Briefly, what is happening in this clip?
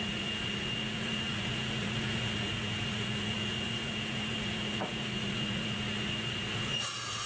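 Table saw running with a steady whine while hardwood leg blanks are pushed across it to cut tenon shoulders.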